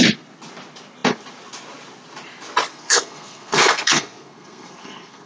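Irregular knocks and clatters of kitchen things being handled. The loudest comes right at the start, single knocks follow over the next few seconds, and a quick run of three comes about three and a half seconds in.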